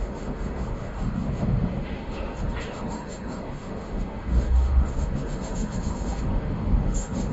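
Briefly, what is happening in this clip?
Charcoal pencil scratching on layout paper as shading strokes are drawn, in several short stretches with brief pauses between them.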